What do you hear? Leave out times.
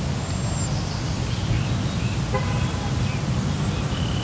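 Outdoor lakeside ambience: scattered short bird chirps and calls over a steady low rumble.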